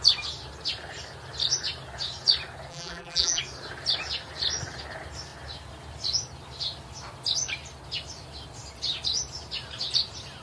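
Birds chirping: a continuous, irregular series of short, high chirps, several a second, over a faint low hum.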